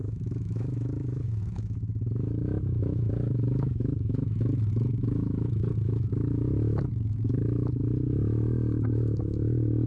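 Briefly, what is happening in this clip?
Kawasaki KLX110 pit bike's small single-cylinder four-stroke engine running under way on a dirt trail.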